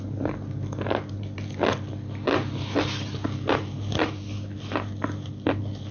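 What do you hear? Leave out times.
Close-up crunching bites and chewing of a hard white block coated in chocolate paste.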